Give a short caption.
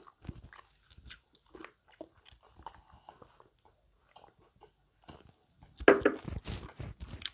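Close-miked eating sounds.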